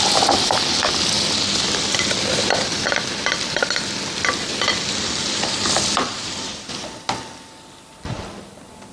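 Melted butter, sugar, raisins and cinnamon sizzling in a frying pan while diced apple is tipped in from a glass bowl and stirred with a wooden spoon, with many sharp clacks of the pieces and the spoon. The sizzling fades about six seconds in, leaving a few scattered clicks.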